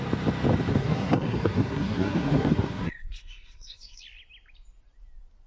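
Steady engine and road noise inside a moving vehicle, loud and mostly low, cutting off suddenly about two and a half seconds in. Then it is quiet except for birds chirping, a quick run of short high calls.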